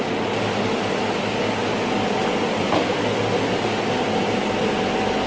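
A steady mechanical drone with a hiss over a low hum, and a faint click about two and a half seconds in.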